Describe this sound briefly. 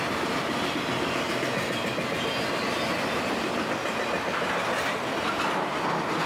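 Freight train of autorack cars rolling past close by: a steady rumble of steel wheels on rail with a regular clickety-clack over the rail joints.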